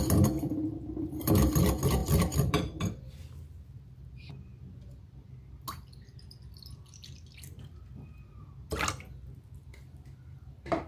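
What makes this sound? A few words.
whisk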